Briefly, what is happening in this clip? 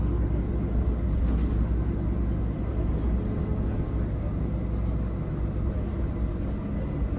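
Inside the cabin of a moving city bus: the engine and drivetrain run steadily under road and tyre noise.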